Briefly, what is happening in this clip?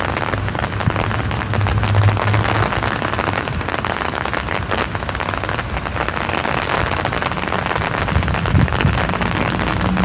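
Steady rain falling on an umbrella close by, a dense even hiss of drops.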